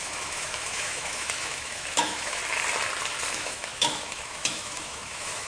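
Cut cabbage, with fish sauce just added, sizzling as it is stir-fried over high heat in an aluminium wok. The spatula gives four sharp scrapes and knocks against the pan.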